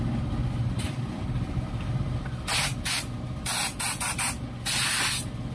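Aerosol cleaner sprayed into a scooter's rear wheel hub and brake drum in about seven short hissing bursts, starting about halfway through; the last burst is the longest.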